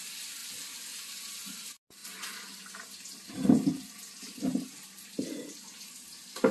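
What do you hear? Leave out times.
Chopped amaranth, spinach and chili sizzling in a hot pan, with a utensil knocking and scraping against the pan as the greens are stirred.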